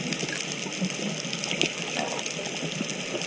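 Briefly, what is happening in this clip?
Underwater ambience heard through a GoPro's waterproof housing: a steady watery hiss with scattered faint clicks and a few louder knocks.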